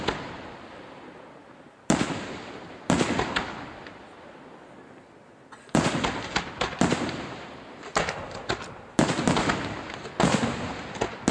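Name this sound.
fireworks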